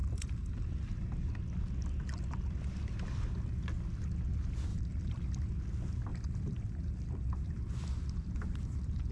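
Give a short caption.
Wind rumbling steadily on the microphone on a kayak on open water, with scattered light clicks and taps.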